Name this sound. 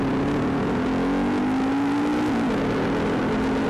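motorcycle engine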